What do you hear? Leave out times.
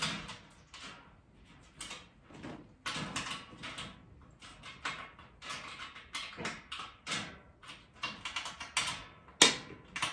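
Irregular clinks, knocks and scrapes of a metal mesh trolley frame being handled as its parts are fitted and bolted together.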